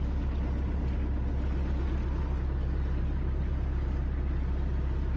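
Motorboat engine running steadily while the boat is under way: a deep, even drone.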